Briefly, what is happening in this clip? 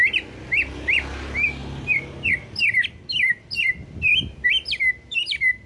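White-rumped shama singing.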